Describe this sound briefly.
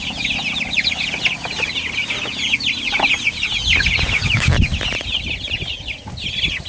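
A flock of young white meat chickens peeping and cheeping continuously, many overlapping short falling calls, while they feed at a trough. A few dull knocks come through.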